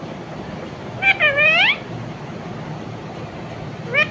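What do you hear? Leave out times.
Rose-ringed parakeet calling.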